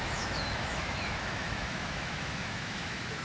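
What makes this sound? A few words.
bird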